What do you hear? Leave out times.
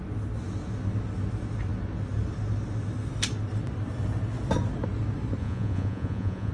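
A steady low background hum with a few short, sharp light clicks and taps from handling a phone and its plastic-backed glass screen protector as it is pressed down and its top film peeled off.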